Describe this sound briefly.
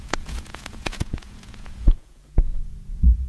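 A steady low hum under scattered clicks and crackling static, with dull low thuds.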